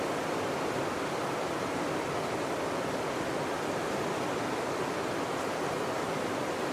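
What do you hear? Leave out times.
Steady rushing water of a river or stream, an even, unbroken wash.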